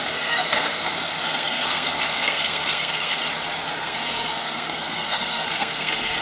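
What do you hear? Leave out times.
Cat D6T crawler bulldozer's diesel engine running steadily under load as it pushes broken rock with its blade.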